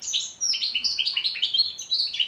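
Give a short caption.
A four-month-old hybrid finch (a 'bastard' or mule) singing.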